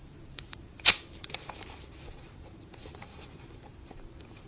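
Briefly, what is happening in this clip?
Wall light switch being clicked in a quiet small room.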